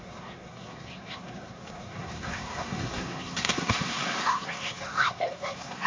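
A rider rushes down an inflatable water slide and splashes into its pool about three and a half seconds in. Children's high voices follow the splash.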